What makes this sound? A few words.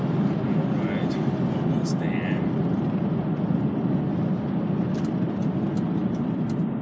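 van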